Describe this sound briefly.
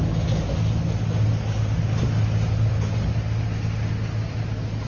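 A motor engine running with a steady low hum that slowly gets quieter.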